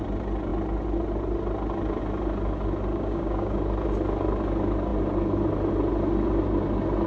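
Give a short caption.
Helicopter coming in low to land, a steady drone of rotor and turbine that grows louder as it nears overhead, over the low rumble of a car idling.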